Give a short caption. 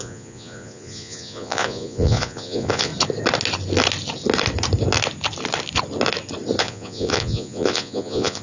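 Raw basmati rice grains being chewed: a dense run of sharp crunches and cracks with low thuds among them.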